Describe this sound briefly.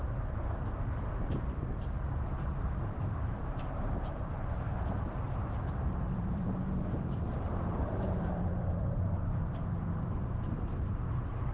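Double-decker bus driving, heard from on board: a steady low engine and road rumble with scattered light clicks and rattles.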